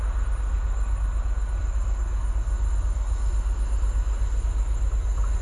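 Diesel locomotives hauling a rail train, a steady deep rumble: the class 55 and the ex-DB class 233 Ludmilla with its 12D49M engine.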